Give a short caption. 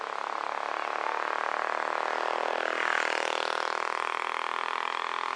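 A motor vehicle's engine approaches and passes close by.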